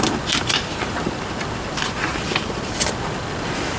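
Paper pages of a thin instruction booklet being handled and turned: a few sharp crackles and rustles. The two loudest come about half a second in, and lighter ones follow around two and three seconds.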